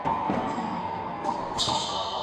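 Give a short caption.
Racquetball rally.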